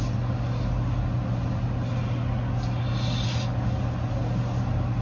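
Soft rustling of a cloth towel pressed and rubbed against the face, most noticeable about three seconds in, over a steady low hum.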